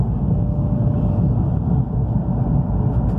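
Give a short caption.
Cabin noise inside a high-speed train slowing under braking from about 215 km/h: a steady low rumble.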